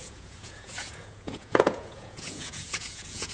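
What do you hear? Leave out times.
Hand sanding of a car body panel with P240 abrasive paper on a hand pad, no dust extraction.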